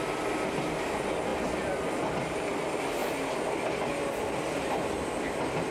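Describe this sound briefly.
Ichibata Electric Railway 2100-series electric train heard from inside the carriage while running: a steady rumble of wheels on the rails with faint high tones above it and scattered clicks from the track.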